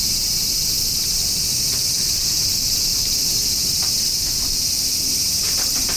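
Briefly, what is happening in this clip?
A steady high-pitched chorus of insects, with occasional light clicks and knocks.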